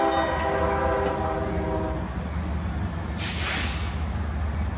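Diesel locomotive air horn on an approaching freight train, sounding a loud multi-note chord that ends about two seconds in, over a steady low rumble: the warning for the grade crossing. A short burst of hiss comes just before four seconds in.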